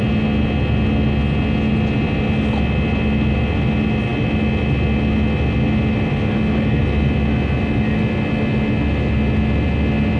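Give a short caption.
Cabin noise of an airliner in its climb-out: the turbofan jet engines run steadily.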